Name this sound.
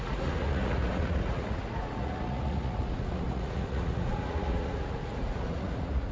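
ocean surf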